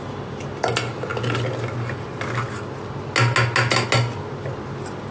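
Steel bowl clanking against the rim of an aluminium pressure cooker as chopped onions are tipped in, with a rattle of onion pieces sliding out, then a quick run of about five sharp metallic knocks as the upturned bowl is knocked against the cooker to empty it.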